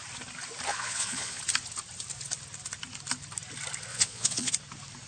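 Light splashing and water dripping and pattering off a wet macaque onto stone as it climbs out of a pool, heard as many small scattered ticks and drips.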